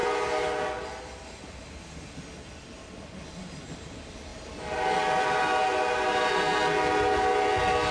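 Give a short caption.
Norfolk Southern diesel freight locomotive's multi-note air horn, sounding repeatedly as a warning at a grade crossing.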